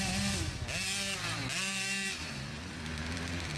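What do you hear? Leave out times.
Small youth dirt bike's engine revving, its pitch climbing and dropping several times as the rider works the throttle and gears.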